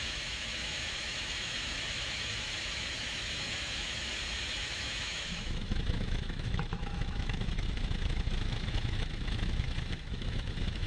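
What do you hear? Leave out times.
Military helicopter in low flight, heard from on board: a steady rushing hiss of airflow and turbine.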